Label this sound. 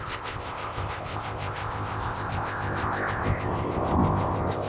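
cicada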